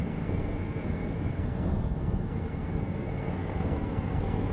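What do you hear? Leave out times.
Cruiser motorcycle engine running steadily while riding, heard from the rider's seat.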